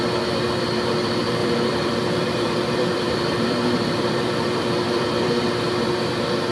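Aeon Mira 9 CO2 laser cutter running while it cuts, a steady mechanical whir with a constant hum.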